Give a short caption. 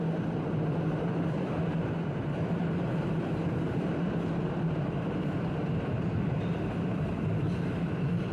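New York City subway train (Q train) running through a tunnel, heard from inside the rear car.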